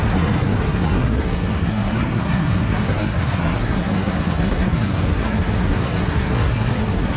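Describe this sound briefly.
Car driving at speed: a steady low rumble of tyres and engine under a rushing wind noise on the microphone.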